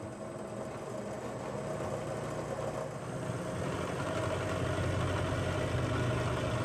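Bridgeport milling machine's end mill cutting into the cast iron differential housing of a Dana 60 axle: a steady machining noise over the motor hum, growing gradually louder as the cutter bites into the metal.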